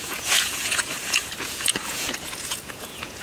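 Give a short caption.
Close-up eating sounds of someone eating mutton curry: chewing and crunching, with irregular sharp clicks and smacks.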